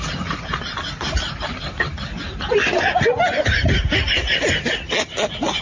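A person snickering and chuckling, in short breathy bursts that get louder from about two and a half seconds in.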